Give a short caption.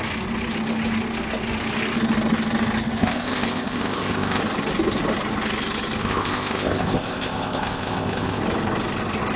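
Mercedes-Benz Unimog camper truck's diesel engine running steadily with a low hum as the truck crawls over muddy, rocky ground.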